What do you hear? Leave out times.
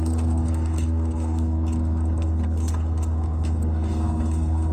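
A motor runs steadily with a low, even hum.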